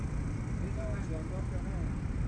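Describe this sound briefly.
Steady rumble of a car driving on a road, heard from inside the vehicle, with voices faintly in the background.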